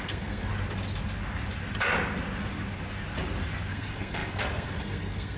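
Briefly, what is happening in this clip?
Steady low mechanical hum inside a lift car.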